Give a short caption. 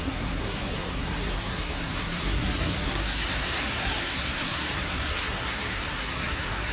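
Steady rain falling, with thunder rumbling low underneath.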